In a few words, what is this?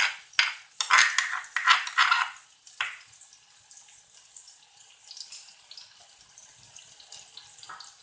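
frying food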